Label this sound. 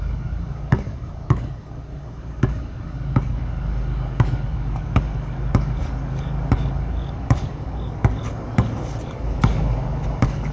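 impacts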